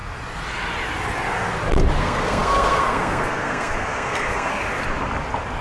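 A single loud thump about one and a half seconds in, over a steady low outdoor rumble.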